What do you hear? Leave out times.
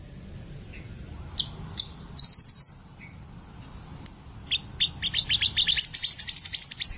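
Sepah hutan minivet calling.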